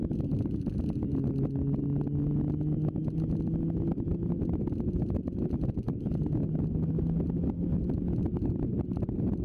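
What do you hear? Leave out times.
Motorcycle engine pulling along the road, its pitch climbing several times as it accelerates through the gears, under heavy wind rush on the bike-mounted microphone.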